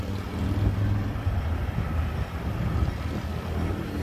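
Semi truck's diesel engine idling close by: a steady low rumble.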